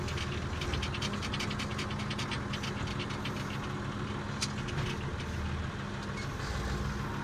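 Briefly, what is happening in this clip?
Renault tractor's diesel engine running steadily, heard from inside the cab.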